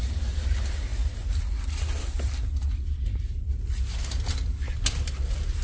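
Steady low rumble throughout, with soft rustling and a few light clicks as heavy cabin curtains are drawn back along their track.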